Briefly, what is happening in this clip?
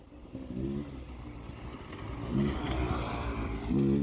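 Beta 300 RR two-stroke enduro motorcycle riding past, its engine pitch rising and falling with the throttle.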